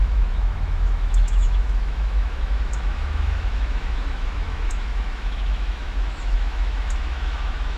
all the mornings of the ... - mar 27 2013 wed